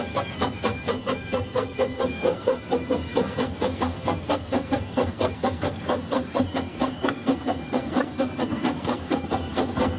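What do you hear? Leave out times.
Quarry Hunslet 0-4-0 saddle-tank steam locomotive No. 3 'Dolbadarn' working a train.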